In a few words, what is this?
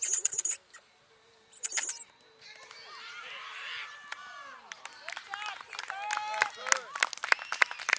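voices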